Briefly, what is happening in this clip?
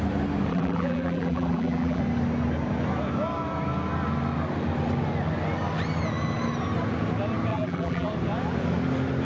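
A pack of skid-plate race cars running laps together: several engines hold a steady low note, with the scraping of skid plates dragging on the asphalt, because the rear wheels are locked and do not turn.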